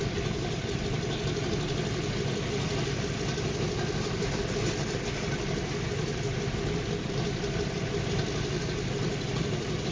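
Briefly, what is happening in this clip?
B-17 bomber's Wright R-1820 Cyclone nine-cylinder radial engines idling steadily, with three of the four engines running.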